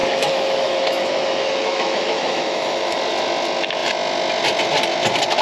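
Frozen-food vending machine dispensing, its mechanism running with a steady hum that fades out two or three seconds in. In the last two seconds come clicks and knocks of the pickup flap and the boxed item being pulled out.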